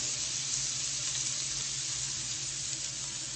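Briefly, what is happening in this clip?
Carrot slices sizzling steadily in a hot grill pan over a low steady hum.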